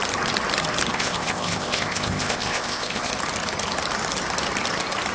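Audience applauding: steady, dense clapping that cuts off suddenly near the end.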